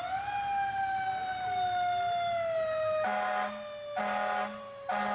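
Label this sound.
fire truck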